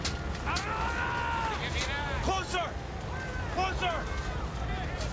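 Raised voices shouting long calls across a fire scene, over a steady low rumble.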